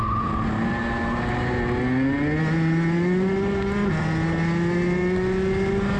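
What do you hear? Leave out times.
Rotax DD2 kart's 125 cc single-cylinder two-stroke engine heard onboard at racing speed.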